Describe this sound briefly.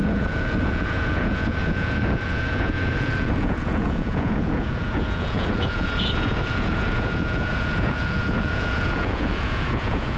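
Motorbike ride heard from on board: the engine running steadily under heavy wind rumble on the microphone.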